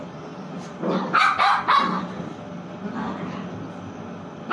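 A dog barking, with a quick run of three loud barks about one and a half seconds in and another bark near the end.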